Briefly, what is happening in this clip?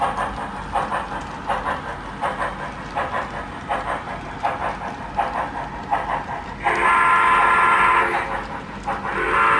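Digitrax sound decoder in a Kato FEF3 4-8-4 model steam locomotive, playing a steady rhythmic steam exhaust chuff through the model's small speaker.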